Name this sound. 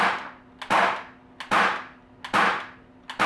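BB pistol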